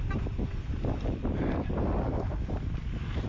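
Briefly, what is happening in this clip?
Mountain bike running fast down a dirt trail: wind buffeting the microphone over the rumble and rattle of tyres on dirt.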